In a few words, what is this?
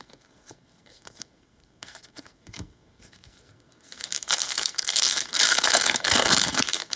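card pack wrapper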